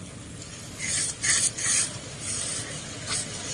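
Fingers rubbing and scraping through dry potting mix around a potted succulent. There are a few faint rasping rustles, most of them about a second in.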